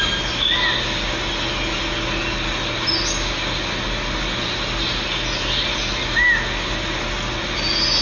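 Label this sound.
bird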